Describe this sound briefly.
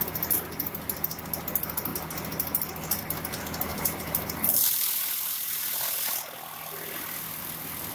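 Chaff cutter running and chopping corn stalks: a steady machine hum under rapid clicking and rattling as the stalks are cut.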